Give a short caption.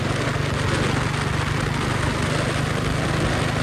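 Single-cylinder Royal Enfield 350 engine running steadily under way, with wind and road noise over it.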